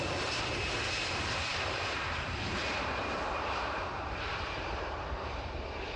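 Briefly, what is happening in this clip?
Airbus A321 jet engines at takeoff power during the takeoff roll.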